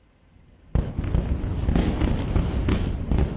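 Airstrike explosion: a sudden heavy boom about half a second in, which runs on as a continuous rumble full of sharp crackling bangs.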